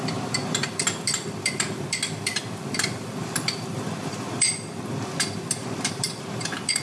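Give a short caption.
A slotted spatula knocks and scrapes against a frying pan in quick irregular clicks while potatoes and chickpeas are stirred, over a steady low hiss.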